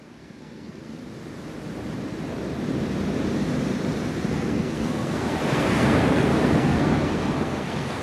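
A single ocean wave sound: a rush of surf that builds slowly, peaks a little past the middle, and ebbs away.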